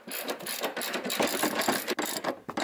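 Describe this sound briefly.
Hand socket ratchet clicking rapidly in quick strokes as the seat-bracket bolts are run down into the car's floor. Before it come a few scattered knocks and one louder thump as the seat is handled into place.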